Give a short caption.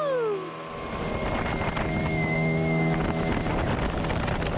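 Outboard motor of a small aluminium tinny running under way, with wind buffeting the microphone.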